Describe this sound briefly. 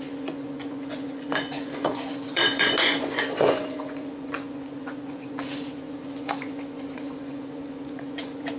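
Glass beer mug and ceramic bowl knocking and clinking on a wooden table as they are set down and handled.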